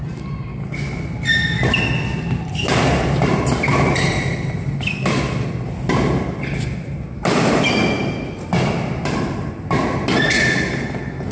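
Badminton rackets striking a shuttlecock in a fast doubles rally drill, about one sharp hit a second, the loudest about seven and a half seconds in. Between the hits come short high squeaks and thuds from players' shoes on the hard court floor.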